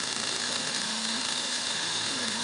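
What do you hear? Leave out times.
CNC engraving machine cutting into wood. The spindle motor runs steadily with a high whine, which the owner finds too slow for the job.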